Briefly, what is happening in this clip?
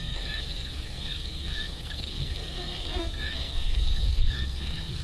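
Giant water bugs deep-frying in hot oil in a metal wok over a wood fire.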